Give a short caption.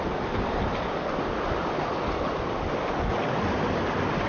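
Sea surf washing and foaming over coastal rocks.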